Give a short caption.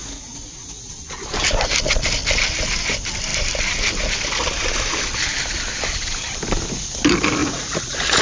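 Water splashing and sloshing beside a fishing kayak, with irregular knocks and rattles from the hull and gear, as a hooked bass is reeled in and netted.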